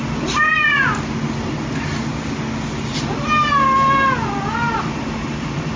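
Black-and-white domestic cat meowing twice: a short meow about half a second in, then a longer meow about three and a half seconds in whose pitch wavers and falls. A steady low hum runs underneath.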